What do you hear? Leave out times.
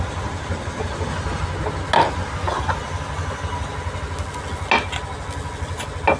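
Scattered sharp clicks and taps of small metal tools against an amplifier circuit board while a protection diode is desoldered and pulled out.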